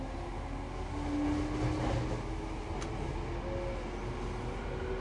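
Toei 5300 series subway train running, its Mitsubishi GTO-thyristor VVVF inverter and traction motors whining in several steady tones that step up and rise slightly, over a constant low rumble of wheels on rail. A single sharp click about two and a half seconds in.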